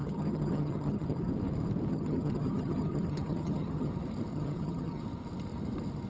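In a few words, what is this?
wind noise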